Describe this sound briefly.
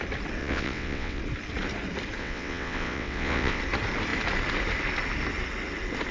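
Mountain bike rolling down a dirt trail: steady tyre noise on dirt and gravel.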